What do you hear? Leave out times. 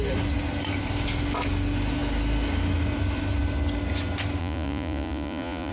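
Stick electrode arc welding on square steel tubing. A welding machine's steady hum with a few sharp clicks.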